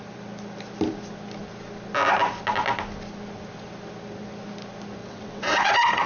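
Gauze pad wetted with neutralizer being handled and wiped across an aluminium beam: a single light knock, then two short scratchy bursts of rubbing, about two and five and a half seconds in, the second a wipe along the metal surface while cleaning it for bonding. A steady low hum runs underneath.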